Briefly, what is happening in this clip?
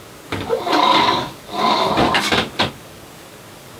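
Rope running through the pulley of a tillering tree in a series of short pulls as a longbow is drawn down to check its tiller.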